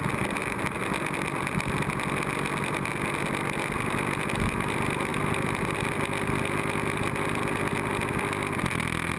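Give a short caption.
Ducati 1098S L-twin engine running at cruising speed, heard from the bike's tail camera along with wind and road noise.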